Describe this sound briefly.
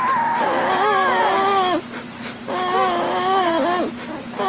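Newborn Papillon puppies whining while nursing: wavering, drawn-out cries one after another.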